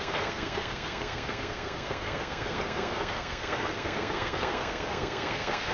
Cascade Cerveyrieu, Rue de la Cascade, Valromey-sur-Séran, France - fracas de l'eau.
Le fracas de l'eau de la cascade de Cerveyrieu sur les rochers en contrebas .
France métropolitaine, France